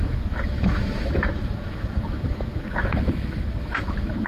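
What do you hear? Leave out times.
Wind buffeting the microphone on a small boat.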